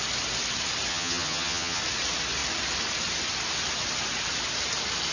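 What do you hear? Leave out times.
Heavy rain falling steadily in a storm downpour, with scattered drops ticking close by.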